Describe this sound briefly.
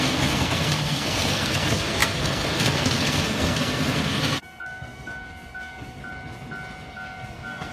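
Passenger trains running past on the track.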